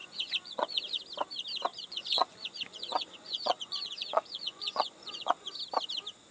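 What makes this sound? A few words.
chicks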